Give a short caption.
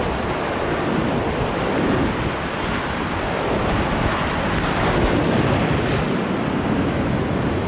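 Loud, steady rush of whitewater rapids heard from inside a kayak running a steep creek.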